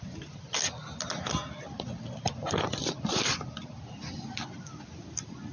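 A cluster of sharp clicks, knocks and short rubs from a handheld phone being gripped and swung around, the loudest two in the middle, then a few fainter ticks over a faint low outdoor background.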